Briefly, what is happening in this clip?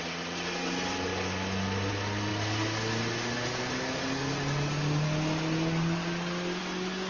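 Audi TT mk1 1.8-litre turbocharged four-cylinder engine pulling a power run on a rolling-road dyno under load.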